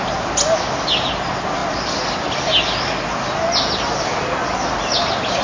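Birds calling in short, high chirps that slide downward, irregularly about twice a second, over a steady outdoor hiss.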